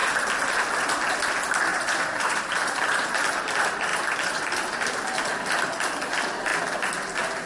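A group of schoolchildren clapping: a steady round of applause, many hands clapping irregularly.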